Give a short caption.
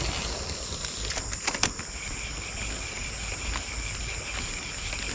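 A spinning rod casting a lure.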